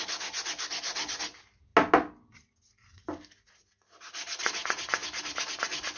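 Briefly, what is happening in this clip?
Hand-sanding a bare wooden trowel handle.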